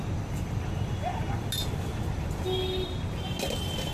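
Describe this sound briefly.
Steady road-traffic rumble, with two sharp metallic clinks of stainless-steel pot lids being handled, and a brief high ring between them.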